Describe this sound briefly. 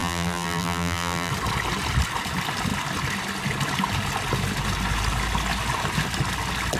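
Koi pond water trickling steadily.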